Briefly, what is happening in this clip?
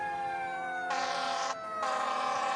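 Fire engine approaching with its siren wailing.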